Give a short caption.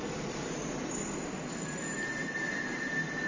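Madrid Metro series 5000 train running into an underground station platform.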